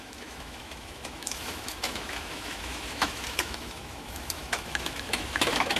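Light metallic ticks and scrapes of a thin steel rod being worked inside the gearbox end of a BSA Dandy engine casing, scattered at first and coming more often near the end, over a steady low rumble.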